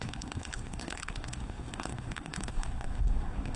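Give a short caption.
Wood campfire crackling, with irregular sharp pops and snaps over a low hiss.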